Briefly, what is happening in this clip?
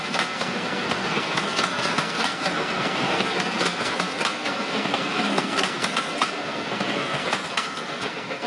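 BR Standard Class 4 4-6-0 steam locomotive No. 75069 passing at speed with a passenger train: a rapid stream of exhaust beats.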